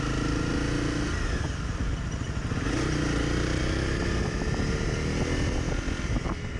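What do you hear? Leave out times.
Motorcycle engine running on the road, heard from the rider's camera with a heavy rush of wind over the microphone.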